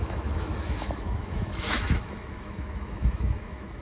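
Wind rumbling on the microphone, with a brief rustle about two seconds in.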